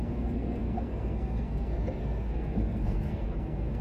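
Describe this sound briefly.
Car engine and road noise heard from inside the cabin: a steady low rumble as the car creeps along in traffic.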